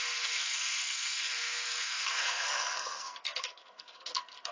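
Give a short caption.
Magnetic drill with an annular cutter working steel plate.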